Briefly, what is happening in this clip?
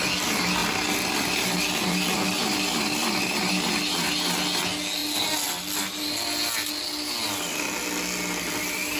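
Handheld angle grinder with a hoof-trimming disc running and grinding down a cow's hoof horn, its whine dipping and rising again as the disc bites into the claw.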